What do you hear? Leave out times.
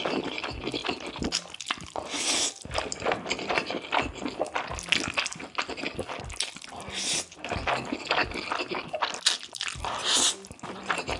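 Close-miked eating: a man slurping cold spicy bibim-myeon noodles mixed with raw beef yukhoe and chewing them, a steady stream of wet mouth clicks broken by several louder slurps.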